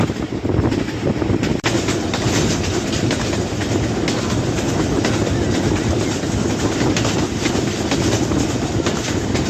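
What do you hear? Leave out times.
Hazara Express passenger train running along the track, heard from the carriage: a steady rumble of wheels on rails with irregular clacks, and wind on the microphone.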